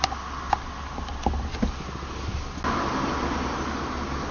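Low, steady hum of a stopped vehicle's engine with scattered sharp taps. About two and a half seconds in, the sound cuts to a steadier hiss heard inside the car.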